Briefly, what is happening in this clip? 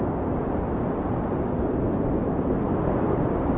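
Wind in a heavy snowfall: a steady, low rumbling noise with no distinct events.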